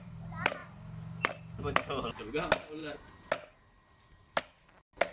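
A long knife chopping through snake meat and ribs onto a thick wooden chopping board: about seven sharp chops, roughly one a second.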